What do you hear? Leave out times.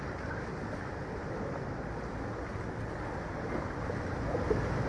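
Floodwater sloshing and splashing as a small car ploughs through a flooded street, its engine faintly running under the wash and growing louder.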